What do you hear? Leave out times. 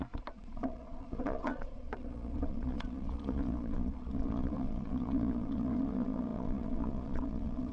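Steady rolling rumble of wheels on rough asphalt close to a low-mounted camera, with a low buffeting of wind and scattered clicks and knocks from bumps in the road.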